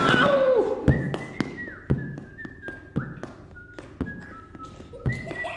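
Thin sticks tapping a taut rubber balloon in a run of taps. A high whistling tone is held between the taps and steps to a new pitch with each one, often dropping away at its end. A short gliding vocal cry opens it.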